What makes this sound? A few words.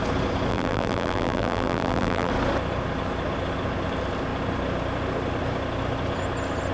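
siren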